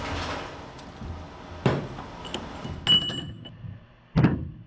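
Metal clanks and knocks from handling a scrap AC compressor stator and its pulled copper windings: four separate hits, one about two-thirds of the way in with a brief metallic ring, the loudest near the end.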